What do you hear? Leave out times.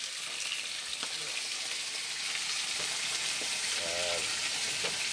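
Pork steak slices frying in hot oil in an aluminium wok: a steady sizzle with a few sharp pops.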